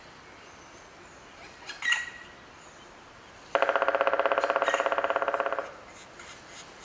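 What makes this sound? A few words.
woodpecker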